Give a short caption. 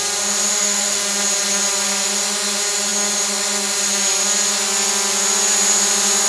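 DJI Mavic Pro quadcopter hovering on its stock propellers: a steady buzzing whine of several layered pitches from its motors and rotors.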